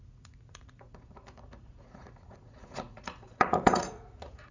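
Small aluminum robot-chassis parts and steel screws being handled, with light metallic clicks and clinks, then a louder run of clattering about three and a half seconds in.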